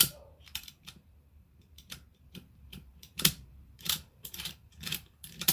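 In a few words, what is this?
door lock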